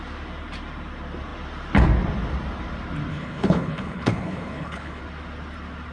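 A 2003 Honda Pilot's door shut with one loud thud about one and a half seconds in, then two sharper clacks of the door latch and handle over a second later as it is opened again, over a steady low hum.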